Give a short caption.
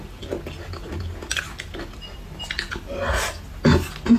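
Close-up eating sounds: chewing and biting, with wooden chopsticks clicking and tapping against the bowl in many irregular short clicks.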